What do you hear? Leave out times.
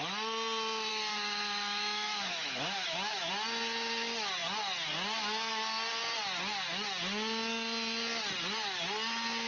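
Husqvarna 550 XP Mark II 50 cc two-stroke chainsaw bucking sawmill slab wood into firewood, its engine revving up and down again and again as cut follows cut.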